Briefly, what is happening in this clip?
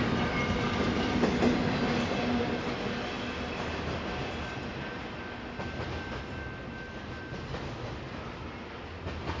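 Freight train rolling past, its steel wheels clicking over rail joints above a steady hum.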